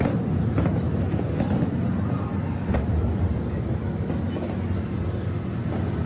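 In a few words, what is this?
fireworks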